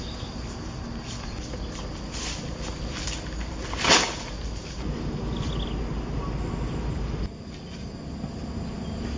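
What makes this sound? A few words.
firewood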